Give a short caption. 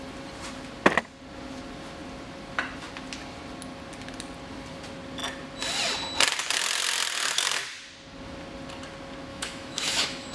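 Cordless drill/driver running countersunk bolts into an aluminium adapter plate.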